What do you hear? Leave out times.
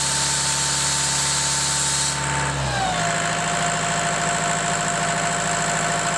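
Caterpillar 3054B four-cylinder diesel running on a Sullair portable air compressor.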